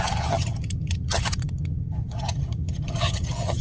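Cardboard scraping and rustling as the lid of a Pokémon Elite Trainer Box is worked off by hand, in short scrapes near the start, once about a second in and again near the end, over a steady low hum.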